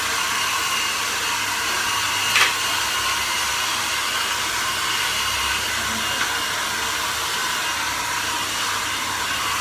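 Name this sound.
hair dryer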